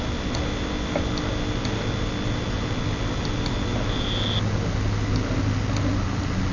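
Computer mouse clicks, about eight short, sharp ones at irregular intervals, over a steady low hum and a faint high whine.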